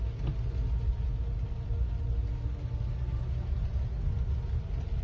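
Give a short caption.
Steady low rumble of a vehicle driving on a wet dirt road, heard from inside the cab: engine and tyre noise.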